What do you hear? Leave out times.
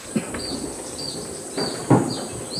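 Outdoor tropical ambience.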